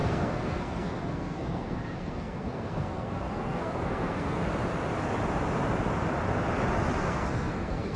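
Steady rushing of wind on the microphone and surf on a beach, strongest in the low end, cutting off suddenly near the end.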